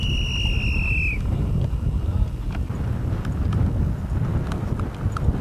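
A whistle blown once, a steady high note lasting about a second and a half at the start, followed by scattered hoofbeats of polo ponies on turf. Wind rumbles on the microphone throughout.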